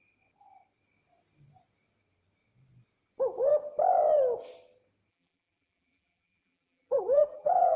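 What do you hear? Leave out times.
Spotted dove cooing.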